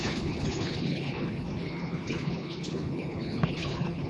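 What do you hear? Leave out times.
Domestic pigeons cooing, mostly in the later part, with several sharp clicks scattered through.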